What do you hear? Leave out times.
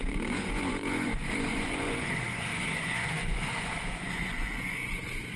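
Motocross bike engine at race pace, heard close up from the bike itself, revving up and dropping off again and again as the rider accelerates and shifts, with a steady rush of noise and a few short knocks.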